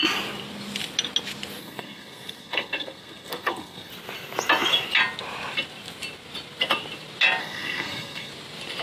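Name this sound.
brake caliper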